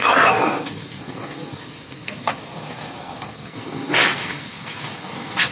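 A single air-rifle shot, a sharp short crack just after the start, followed at once by a brief burst of rustling noise. A few fainter clicks and rustles come later, over a steady high-pitched whine.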